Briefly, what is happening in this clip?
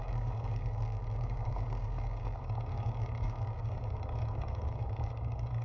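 Bicycle tyres rolling over a wooden plank boardwalk, with wind rushing over a handlebar-mounted GoPro. The noise is a loud, steady, deep rumble with faint ticks scattered through it.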